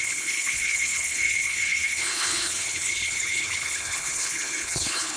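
Cordless drill spinning a cut-off disc on an arbor adapter at high speed, grinding through steel clothesline wire: a loud, steady abrasive hiss with a thin high whine that cuts off near the end.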